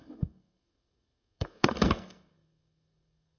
Sound effects > Objects / House appliances
250726 - Vacuum cleaner - Philips PowerPro 7000 series - inserting dust bucket
cleaner, Powerpro-7000-series, Tascam